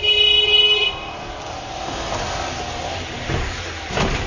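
A car horn sounds steadily for about the first second, then cuts off, leaving the low rumble of the vehicle with a couple of short knocks near the end.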